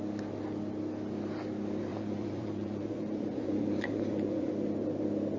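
Steady motor hum from the boat, a low even drone with a faint regular pulsing. A single sharp click comes about four seconds in.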